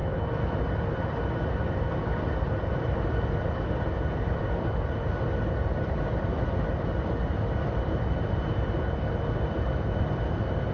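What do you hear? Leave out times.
Two diesel freight locomotives, Canadian Pacific 8207 and Kansas City Southern 4111, idling at a standstill: a steady engine drone with a steady whine on top.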